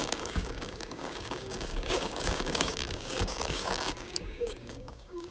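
Boxing gloves rubbing against each other and against a Rubik's cube as it is fumbled and turned: continuous rustling and scuffing with many small clicks.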